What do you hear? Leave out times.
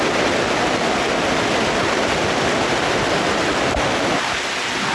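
Heavy rain pouring down as a steady, dense hiss.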